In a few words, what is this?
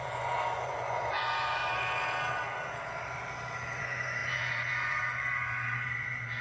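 model train horn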